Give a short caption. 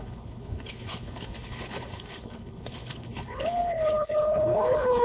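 Soft rustling of plastic bags and chicken being handled.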